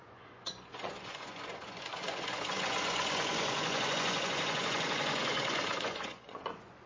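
Domestic sewing machine stitching an elastic waistband, picking up speed after a second or so, running fast and steady for several seconds, then stopping near the end with a few clicks.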